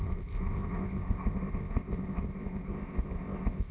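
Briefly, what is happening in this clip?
Wind rushing over a handlebar-mounted camera's microphone as a road bike races in a pack, a loud, steady low rumble.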